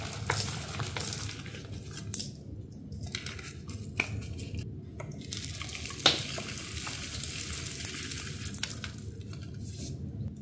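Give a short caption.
A powdery block being crushed in fizzy water.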